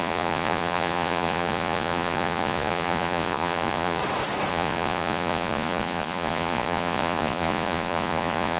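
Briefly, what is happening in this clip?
Paper cup production line machinery running at speed: a steady, dense mechanical noise with a low hum underneath.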